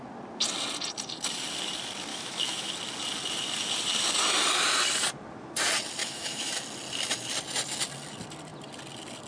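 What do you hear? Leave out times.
Fine spray of water hissing onto potting soil and seedlings: a short burst.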